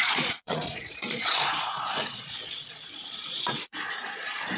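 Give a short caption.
A steel spatula scraping and knocking against a steel kadhai as chicken pieces are stirred and fried in thick masala, with a few sharp clinks and a steady frying hiss.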